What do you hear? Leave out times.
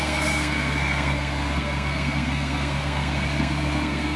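Automated side-loader garbage truck running with its engine revved to drive the hydraulic arm.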